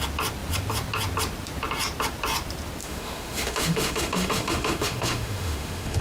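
Putty knife scraping wood filler over screw holes in a pine bookcase side: quiet, short rasping strokes in two runs of a couple of seconds each.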